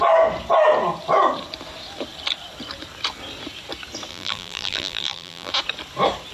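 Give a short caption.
A dog barking in several bursts of quick barks, over close-up chewing and mouth clicks.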